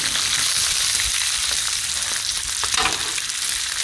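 Bacon strips sizzling on a hot Blackstone flat-top griddle: a steady hiss of fat frying, with one sharp click about three seconds in.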